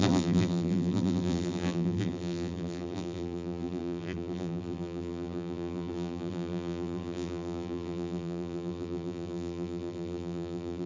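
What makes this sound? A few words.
car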